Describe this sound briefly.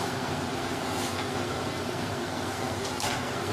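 Brown paper grocery bag rustling and crinkling in several short bursts as a cat paws and pushes into it.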